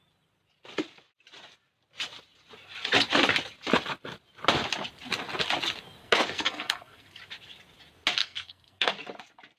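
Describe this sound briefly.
Machete chopping dry wood and coconut husks: runs of sharp, cracking blows with short pauses between them.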